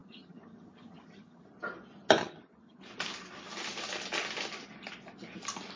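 A drink can set down on a table with one sharp knock about two seconds in, then a foil snack bag of Takis crinkling and rustling as it is handled.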